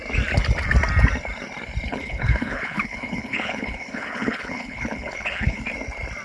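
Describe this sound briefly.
Frogs calling at night: runs of short, rapidly pulsed calls repeat over a steady high-pitched trill.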